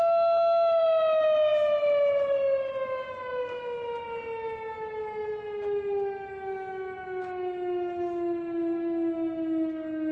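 Outdoor warning siren holding a steady tone for about a second and a half, then winding down slowly and evenly in pitch to a low moan at the end of its cycle.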